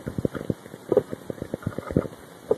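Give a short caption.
Water boiling under vacuum in a plastic cup.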